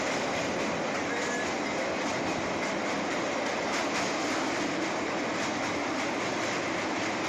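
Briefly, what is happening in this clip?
Train running at speed, heard from inside a carriage through an open window: a loud, steady rumble of wheels on rail with faint regular clicks as it crosses a steel truss bridge.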